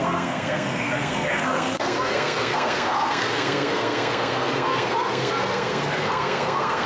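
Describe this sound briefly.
Several dirt-track race cars, stock cars and modifieds, racing past together, their engines rising and falling in pitch as they rev through the turns.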